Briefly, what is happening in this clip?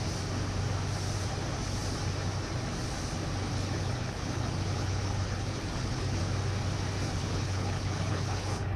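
Spray-painting equipment running: a steady low motor hum under an even hiss of air.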